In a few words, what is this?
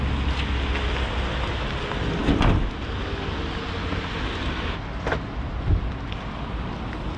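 sliding door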